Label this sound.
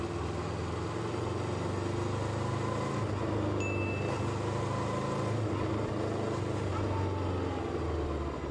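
motorcycle engine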